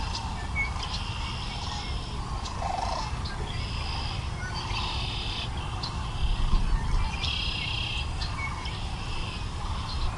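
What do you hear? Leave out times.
Outdoor soundscape on the Central Platte River: a steady low rumble with a continuous chorus of distant animal calls and many short, repeated high trilling calls overlapping.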